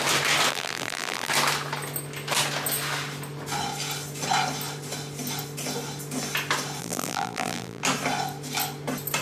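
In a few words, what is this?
spatula in pan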